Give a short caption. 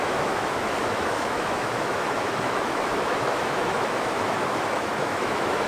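Steady rush of river water running over rocks in a riffle.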